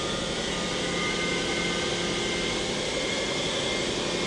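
Mori Seiki MT-2000SZ milling-head tool spindle running unloaded at about 2000 rpm, being stepped up toward 3000 rpm: a steady mechanical hum and whine, with a higher tone joining about a second in.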